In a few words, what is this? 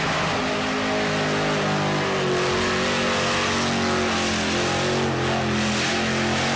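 car engine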